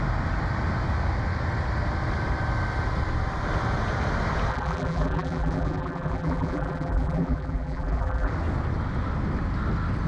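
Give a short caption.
Steady low rumble of a car's engine and tyres as it drives slowly up the loading ramp onto a ferry.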